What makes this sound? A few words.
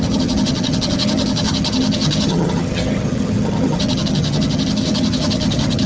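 pen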